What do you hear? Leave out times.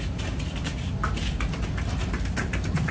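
A dog eating or drinking from a metal bowl.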